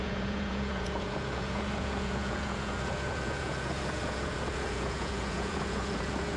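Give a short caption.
Diesel engine of a Cat D3 crawler dozer running close by.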